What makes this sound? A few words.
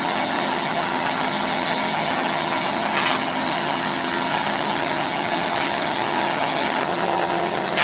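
machinery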